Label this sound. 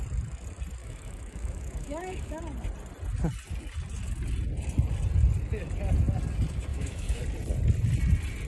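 wind noise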